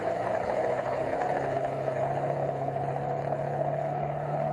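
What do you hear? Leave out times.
Lada Niva's four-cylinder petrol engine revving hard under load in deep mud.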